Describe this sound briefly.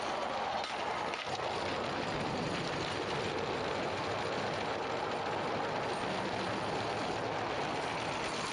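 Bamboo train (norry) running along the rails: its small motor and the wheels make a steady, loud rattling din, with an occasional sharp clack from the wheels striking the track.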